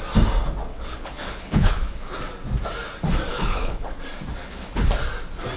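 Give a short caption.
A person doing burpees on a thin exercise mat.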